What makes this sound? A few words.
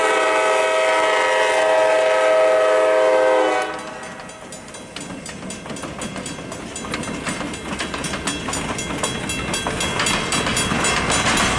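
train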